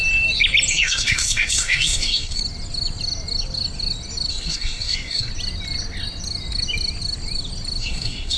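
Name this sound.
birds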